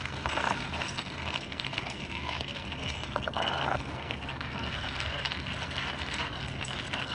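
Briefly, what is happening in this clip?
Scattered clicks and rustles as the coffee bag and beans are handled.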